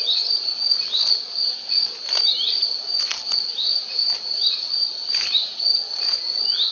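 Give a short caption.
Steady, high-pitched, pulsing insect trill.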